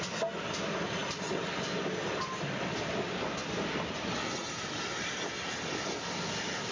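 A steam-hauled passenger train passing close by. GWR 2-6-2T tank locomotive 4160 goes by first, then its coaches roll past with a steady rumble of wheels on the rails and a few clicks.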